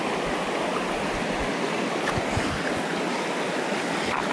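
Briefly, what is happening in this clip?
Shallow river riffle rushing steadily over rock ledges, with a few faint scattered clicks.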